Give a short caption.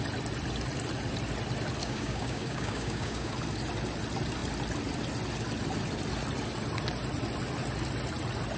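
Small garden-pond waterfall: water spilling steadily over a stone ledge into the pond with a continuous splashing trickle.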